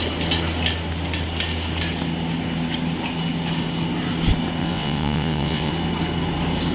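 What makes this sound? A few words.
machine hum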